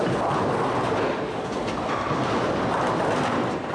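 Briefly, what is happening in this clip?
Bowling balls rolling down the lanes with a steady rumble, and pins clattering now and then over the din of the alley.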